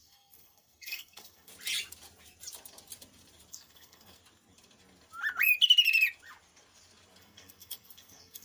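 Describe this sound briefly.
Chestnut-capped babbler (kasu-kasu) singing.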